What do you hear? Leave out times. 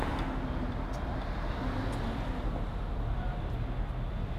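Street traffic: a steady low rumble of cars on a city street.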